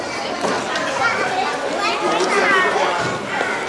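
A group of young children chattering and calling out at once, many high voices overlapping, with an adult voice or two among them.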